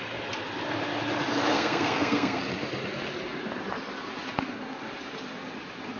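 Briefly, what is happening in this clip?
HO-scale Thomas the Tank Engine model locomotive running on its track.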